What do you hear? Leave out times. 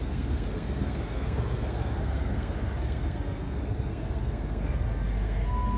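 Steady low rumble inside a standing train's cabin.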